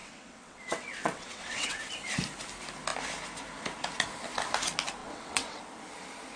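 Handling noise from the small glass and metal parts of a Kayfun Prime clone rebuildable tank atomizer: a string of irregular sharp clicks and taps as they are turned over in the fingers and set down. Faint bird chirps sound in the background.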